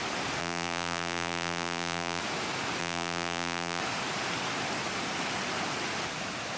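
Steady rushing of a mountain stream, an even hiss at a constant level with no separate splashes or bubbles.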